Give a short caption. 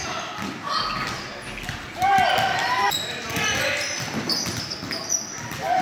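A basketball bouncing on a hardwood gym floor during play, mixed with indistinct shouting from players and onlookers in a large, echoing gym.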